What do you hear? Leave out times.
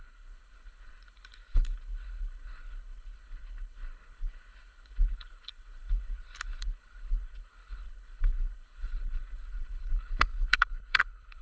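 Footsteps in snow heard through a body-worn action camera.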